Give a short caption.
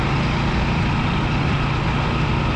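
Rusi 250 motorbike running steadily on the road: a continuous low engine hum under a steady rush of wind and road noise.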